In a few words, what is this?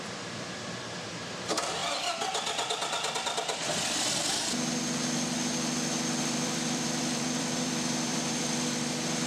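generator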